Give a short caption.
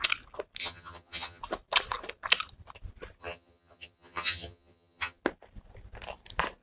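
Close-miked chewing of a mouthful of chopped raw green chillies.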